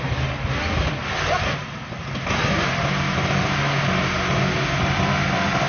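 Farm tractor's diesel engine running steadily under load while it tips its loaded trailer to dump soil, a little louder from about two seconds in.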